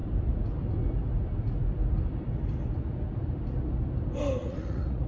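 A woman's long yawn muffled behind her hand, ending about four and a half seconds in with a short falling voiced cry, over the steady low road rumble inside a moving car.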